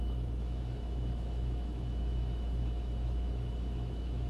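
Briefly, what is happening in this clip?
Steady low electrical or fan-like hum of room tone.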